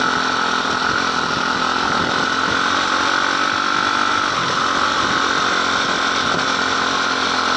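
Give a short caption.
KTM 250 dirt bike's engine running steadily while riding along a gravel track, with little change in revs.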